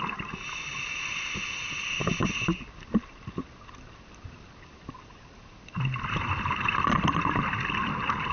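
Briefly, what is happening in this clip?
Scuba diver breathing on a regulator underwater.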